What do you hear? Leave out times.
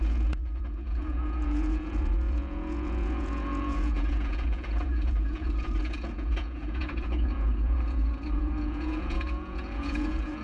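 Rally car engine heard from inside the cabin, revving up again and again through the gears, the pitch climbing and falling back at each shift, over a heavy low rumble.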